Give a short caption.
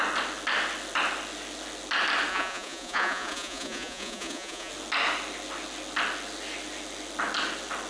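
Chalk writing on a chalkboard.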